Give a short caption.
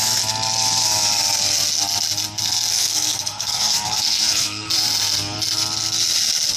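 Kazumi SUM 328 brush cutter's small engine running, its pitch wavering up and down. Over it is a steady hiss as the spinning metal blade grinds against concrete, throwing sparks.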